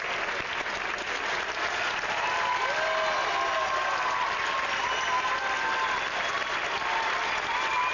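Theatre audience applauding steadily at an opera curtain call, with voices shouting out over the clapping from about two and a half seconds in.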